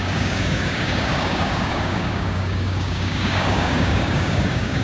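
Small waves washing onto a gravel beach in gentle swells, with light wind.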